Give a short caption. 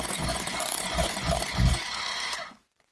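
Electric hand mixer running with its beaters whipping heavy cream and sugar in a glass bowl, a steady whirr with a few low knocks.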